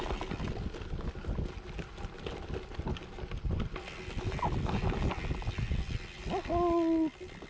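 Cervélo Áspero gravel bike on Panaracer GravelKing X1 40 mm tyres rolling over a leaf-littered dirt forest trail: steady tyre crunch and rumble over leaves, twigs and roots, with frequent small knocks and rattles as the bike hits bumps. Near the end the rider makes a brief held vocal sound.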